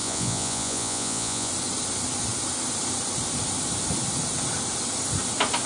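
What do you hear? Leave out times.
Steady hiss of steam from the standing C11 207, a JNR Class C11 steam tank locomotive.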